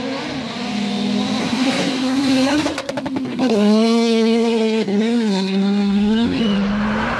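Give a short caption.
Rally car engines running at high revs on a gravel stage, the note rising and falling with throttle and gear changes.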